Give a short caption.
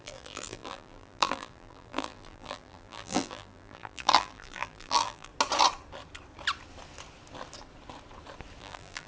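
A person chewing and crunching mouthfuls of spicy salad and raw vegetables close to the microphone, with irregular crunches, some louder than others, scattered throughout.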